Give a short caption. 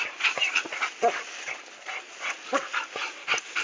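Treed coonhounds barking at the base of a tree, a fast, unbroken string of short barks.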